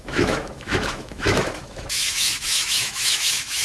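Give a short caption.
Hands kneading a lump of clay on a canvas-covered plywood table: a run of soft pushes and thuds.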